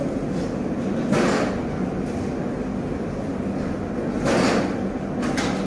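Restaurant room noise: a steady hum with two brief louder whooshes, about one and four seconds in, and a few faint clicks near the end.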